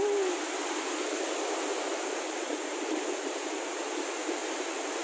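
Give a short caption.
Henrhyd Falls waterfall plunging into its pool: a steady rushing hiss of falling water and spray.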